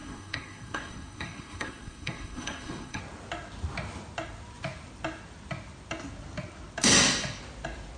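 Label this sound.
mantel clock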